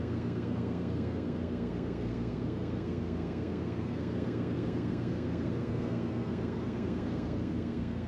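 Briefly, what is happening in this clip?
Steady, loud drone of a C-47 Dakota's twin radial engines, heard from inside the cabin with the jump door open.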